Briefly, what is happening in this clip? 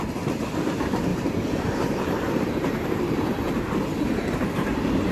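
Freight train cars rolling past at close range: a steady, loud rumble with the clickety-clack of steel wheels over the rail joints.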